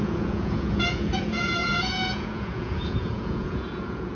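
Vehicle horn honking on a road: a few quick toots about a second in, then one held honk. Steady traffic rumble throughout.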